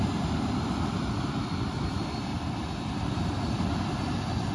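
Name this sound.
jet engine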